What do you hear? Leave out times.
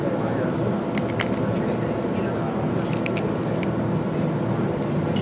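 Indistinct murmur of people talking in the background over a steady low hum, with a scattering of short sharp clicks.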